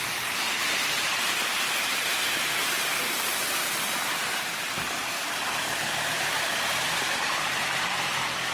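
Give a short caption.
Traffic on a wet, slushy street.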